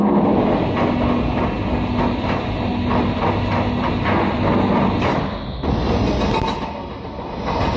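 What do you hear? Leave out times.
Four-post car lift lowering a loaded platform.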